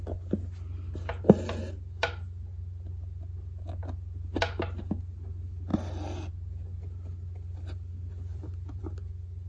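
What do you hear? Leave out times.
Embroidery needle and floss being pulled through a denim cap and its stabilizer while satin-stitching.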